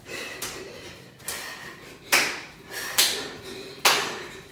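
Sharp hand claps in a steady rhythm, about one a second, from clapping jumping jacks.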